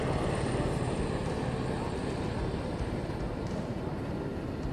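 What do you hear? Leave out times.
Steady engine noise of an aircraft passing overhead, slowly fading as it goes.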